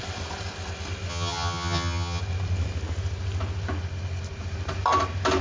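Thalipeeth batter sizzling faintly on a hot, oiled tawa as it is patted flat by hand, with a few sharp pats and taps of the fingers on the batter and griddle about four and a half seconds in.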